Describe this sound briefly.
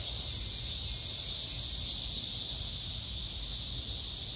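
Cicadas singing in the trees.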